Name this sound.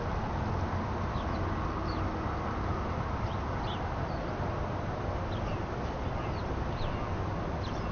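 outdoor ambience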